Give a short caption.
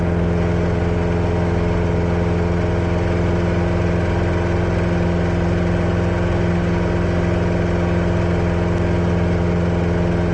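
Grumman AA-5-series light airplane's piston engine running steadily at low power, its pitch holding constant.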